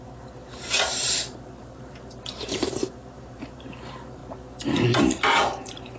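A person eating noodle soup: a slurp of noodles and broth and chewing sounds, with a short hum of enjoyment near the end.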